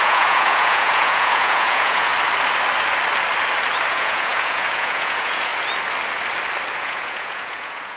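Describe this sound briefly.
A crowd applauding.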